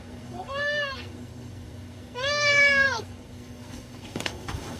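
Domestic cat meowing twice, each meow rising then falling in pitch; the second is longer and louder. The owner takes the meowing as the cat asking to be let out through a door.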